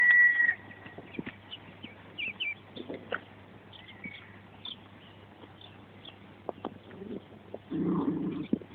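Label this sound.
dog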